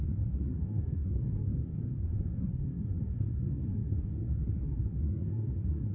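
Steady, loud low rumble of a Boeing 787's engines and airflow heard from inside the cabin during the climb after takeoff, with a few faint steady tones above the rumble.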